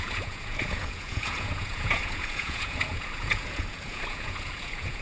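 Kayak paddle strokes splashing and water rushing along the hull as the kayak tries to catch a set of following waves, with a low rumble of wind on the microphone.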